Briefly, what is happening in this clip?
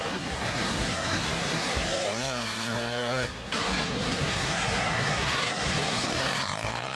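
Enduro motorcycle engines revving hard, the pitch climbing and dropping again and again as the bikes accelerate and shift.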